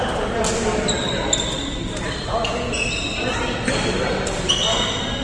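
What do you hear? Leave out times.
Badminton play in a sports hall: irregular sharp pops of rackets striking the shuttlecock and many short, high squeaks of court shoes on the floor, with voices carrying in the reverberant hall.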